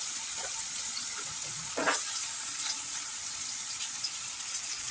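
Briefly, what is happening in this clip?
Finely chopped onions sizzling in hot oil with cumin seeds in a steel kadai as they are stirred: a steady hiss that slowly dies down.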